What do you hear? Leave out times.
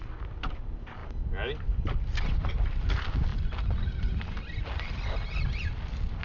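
Footsteps and handling knocks on a concrete walkway, a string of short irregular clicks over a faint steady low hum.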